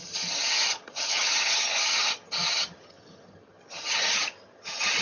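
Aerosol can of black hair root concealer spray hissing in about five short bursts, the longest about a second, as temporary colour is sprayed onto a lock of hair.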